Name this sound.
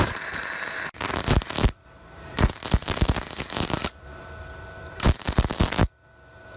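welding arc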